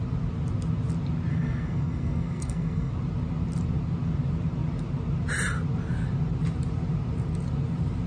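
Diamond-painting drill pen picking up and pressing small resin drills onto a coaster: faint, sparse light clicks over a steady low hum, with one brief sharper sound about five and a half seconds in.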